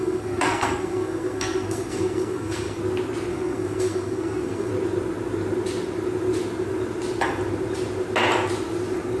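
A few light metal clinks of a spoon against a stainless-steel pressure cooker, over a steady kitchen hum.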